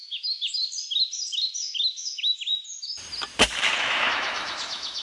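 A bird sings repeated short, high chirping notes, about two a second. About three and a half seconds in, a single sharp gunshot cracks out, followed by a rumble that fades over about two seconds.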